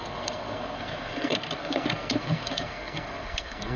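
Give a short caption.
Scattered clicks, taps and rattles of hands working on the fuel tank and its cable ties inside an RC boat hull, freeing the tank.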